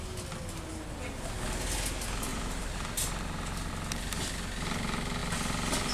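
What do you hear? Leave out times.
Double-decker bus engine heard from inside the upper deck.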